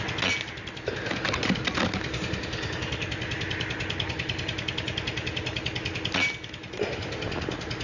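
Two shots from a PCP air rifle, sharp cracks about six seconds apart, the first about half a second in and the second near the end. A few quick clicks follow about a second after the first shot as the action is cycled to feed the next pellet from the magazine.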